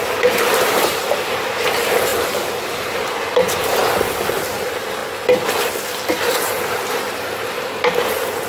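Pork, carrot and onion stir fry sizzling in a large aluminium pot as it is stirred with a wooden spoon. Five sharp knocks of the spoon against the pot punctuate the sizzle.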